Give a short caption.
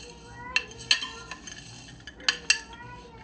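Scattered sharp clicks and clinks of a glass jar of dry red lentils being handled and tilted, with four separate knocks over a quiet background.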